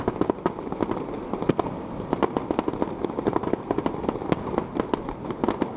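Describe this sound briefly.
Fireworks going off.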